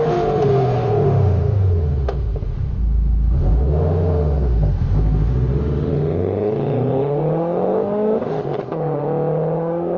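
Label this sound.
car exhaust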